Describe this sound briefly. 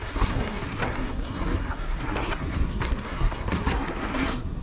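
Santa Cruz Megatower full-suspension mountain bike riding down a dirt trail: tyres rolling over the ground with frequent knocks and rattles from the bike over bumps, and wind rushing on the camera's microphone.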